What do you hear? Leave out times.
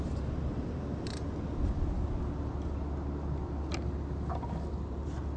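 Steady low rumble of wind and ocean surf.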